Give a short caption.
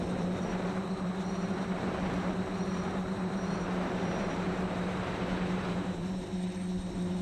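Multirotor FPV drone's electric motors and propellers humming steadily, heard close up from a camera mounted directly on the frame.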